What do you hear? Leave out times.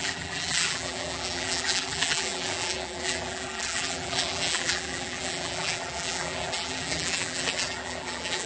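Firman FGB389 backpack brush cutter running at high speed while its blade cuts dry grass and saplings. The engine pitch wavers with the load, and the blade makes frequent sharp ticks as it strikes stems.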